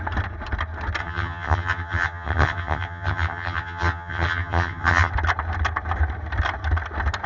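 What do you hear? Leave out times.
Homemade battery-powered tracked robot driving, its drive motors and gearing running steadily with a dense rattle of the tracks, heard from a camera mounted on the robot's body.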